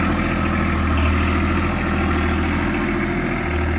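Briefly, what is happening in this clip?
Engine of a remote-controlled Kawasaki Mule utility vehicle running as it drives.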